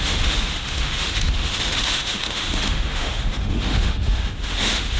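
Crumpled brown kraft packing paper rustling and crackling as it is pulled and pushed around inside a cardboard box, over a low rumble of wind on the microphone.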